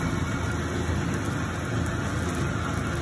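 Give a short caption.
Steady low rumble and hiss of sausages cooking in oil in a frying pan on a gas stove.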